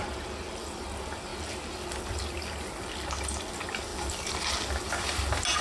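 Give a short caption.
Garlic slices frying in olive oil in an aluminium frying pan: a steady soft sizzle with scattered pops and crackles.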